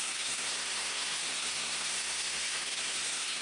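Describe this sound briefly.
Large horizontal band sawmill sawing lengthwise through a big log: a steady, high hiss of the blade cutting, with the machine running under it.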